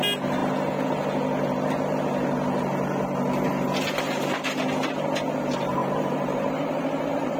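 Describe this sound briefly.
Diesel tractor engines idling steadily, among them a John Deere 5105's three-cylinder diesel.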